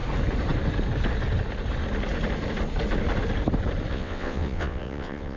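Mountain bike ridden over a dirt trail, picked up by a bar- or body-mounted camera: steady rumble of knobby tyres on dirt, the bike rattling over the rough ground, with a few sharp clicks and knocks about four and a half seconds in.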